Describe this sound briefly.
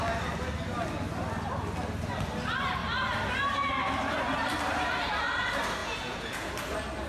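Futsal game: players shouting and calling to each other, with thuds of the ball being kicked and bouncing on the hard court floor.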